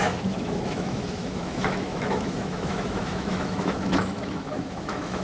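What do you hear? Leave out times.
A train of railway coaches rolling slowly past, with irregular clicks and knocks from the wheels and couplings over a steady low hum. Rain and wind noise on the microphone run throughout.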